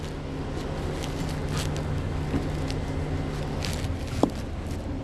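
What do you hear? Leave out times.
An engine running steadily with a low hum.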